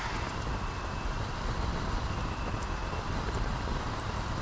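Volkswagen Taigo small petrol SUV driving by on the road: a steady rush of tyre and road noise with a low engine hum.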